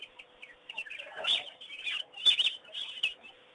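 Wild birds chirping: a quick, irregular string of short, high calls, some louder than others.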